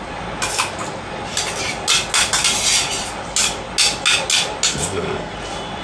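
Tableware clinking and tapping: sharp clicks of hands and a spoon against metal dinner plates and bowls, coming in quick clusters, loudest around two seconds and four seconds in.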